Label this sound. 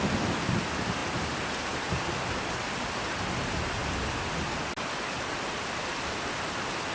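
thunderstorm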